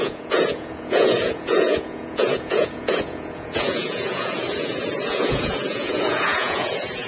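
Compressed-air paint spray gun hissing as paint is sprayed. It comes in a series of short bursts as the trigger is pulled and released, then about three and a half seconds in it is held on for one long steady spray.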